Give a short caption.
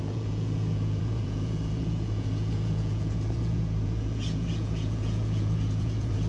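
Steady low rumble with a constant low hum, growing slightly louder over the stretch.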